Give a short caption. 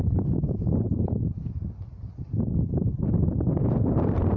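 Wind buffeting a phone's microphone, loud and gusting, rising and falling.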